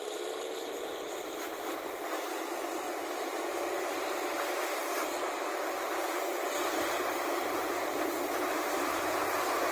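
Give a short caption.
Truck-mounted borewell drilling rig at work.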